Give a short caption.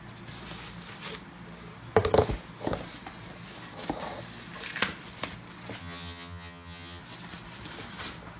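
Packing material being handled: a white foam wrap sheet rustling and crinkling, with cardboard and cables knocking, as a soundbar is unwrapped and lifted out of its box. Irregular short sharp rustles.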